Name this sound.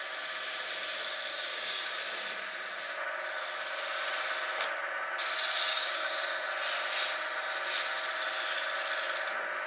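lathe sanding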